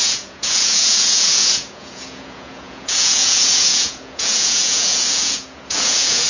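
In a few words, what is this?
spray gun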